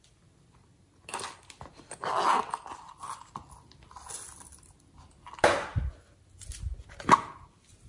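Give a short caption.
Handling noise as glitter and sequins are sprinkled onto slime.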